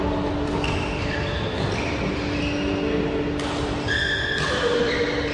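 Sports shoes squeaking on an indoor badminton court floor: a run of short, high squeaks, the loudest about four seconds in, over the steady hum of a large hall.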